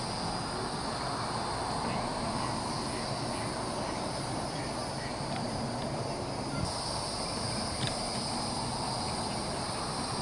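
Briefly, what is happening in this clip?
Evening chorus of crickets or other night insects: a steady high-pitched trilling over a low outdoor hiss.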